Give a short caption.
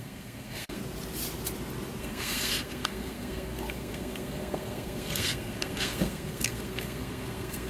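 Clear plastic salad container lid being handled and snapped open.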